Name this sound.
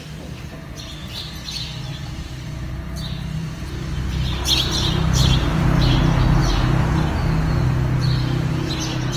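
birds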